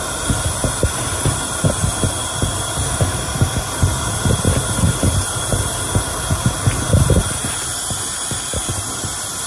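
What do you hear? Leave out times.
Spring rolls frying in hot oil in a pan: faint, irregular crackling and popping over a low steady hiss.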